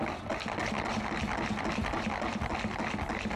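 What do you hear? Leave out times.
Wire whisk beating a stiff, thick mayonnaise by hand in a bowl: fast, rhythmic strokes of the wires against the bowl.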